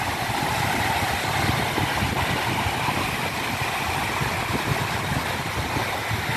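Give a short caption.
North Sea surf.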